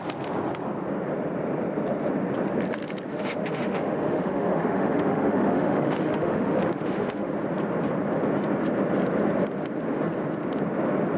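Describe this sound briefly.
Steady rushing airliner cabin noise from the engines and airflow, with short crinkles and crackles from a foil potato chip bag being handled.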